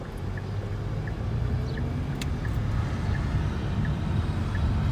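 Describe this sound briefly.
Inside a car cabin: engine and road noise growing louder as the car pulls away and gathers speed.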